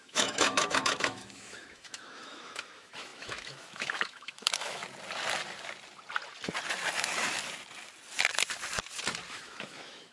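Hands pushing through ferns and brush: leafy rustling with scattered knocks and scrapes, and a quick run of clicks about half a second in.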